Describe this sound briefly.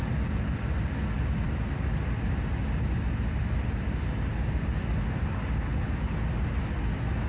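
Union Pacific GE diesel locomotives idling: a steady, low engine sound that holds even throughout.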